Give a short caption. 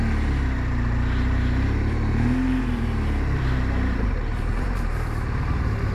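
BMW R1200GS boxer-twin engine running as the motorcycle is ridden at low speed.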